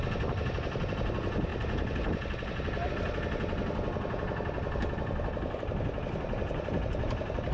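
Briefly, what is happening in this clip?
Fishing boat's engine idling steadily, a continuous low rumble.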